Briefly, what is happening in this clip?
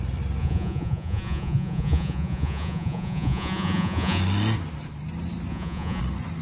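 Rock-crawling Jeep's engine running under load, revving up and dropping back in repeated bursts as it climbs over rocks.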